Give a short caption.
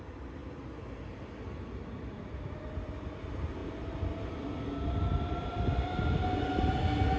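Øresundståg electric multiple units passing close by.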